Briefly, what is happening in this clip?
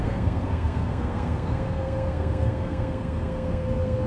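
Duewag R1.1 low-floor tram heard from inside the passenger compartment: a low rumble of running gear with a traction drive whine that slowly falls in pitch and grows louder.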